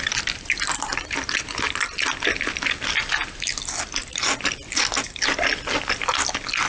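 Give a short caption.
Close-miked wet chewing of raw yellowtail (daebangeo) sashimi: a steady run of quick, soft, moist mouth clicks and smacks.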